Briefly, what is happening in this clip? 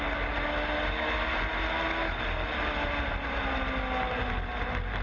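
Legends race car engine at racing speed, heard from the car itself. The revs climb down each straight and drop off into each turn, over and over, over a constant low rumble of wind and vibration on the mount.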